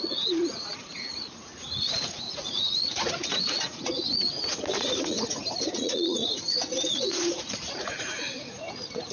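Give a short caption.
A flock of domestic pigeons flapping their wings and scuffling while they feed.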